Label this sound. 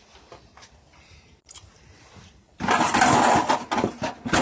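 knife on can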